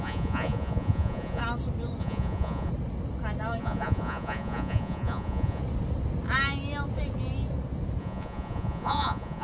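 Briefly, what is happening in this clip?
Steady drone of a Scania 113 truck's diesel engine and road noise heard inside the cab while cruising on the highway, with a woman talking over it.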